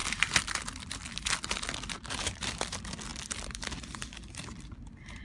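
Crinkling of a clear cellophane sleeve being handled and pulled open by hand, a dense crackle that eases off about four and a half seconds in.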